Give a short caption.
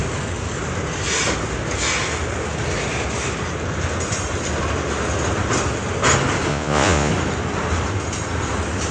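Double-stack intermodal freight train rolling past, its well cars giving a steady rumble with wheels clacking over rail joints.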